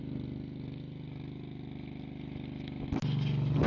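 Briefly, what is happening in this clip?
Argo HDI amphibious eight-wheeler's engine running steadily at low speed as the machine swims through water.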